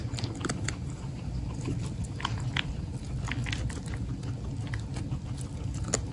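Guinea pig chewing an Oxbow Vitamin C cookie: faint, irregular crunching clicks.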